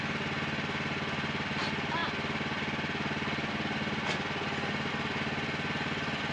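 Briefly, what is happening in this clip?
Gasoline engine of a Woodland Mills portable bandsaw sawmill running steadily.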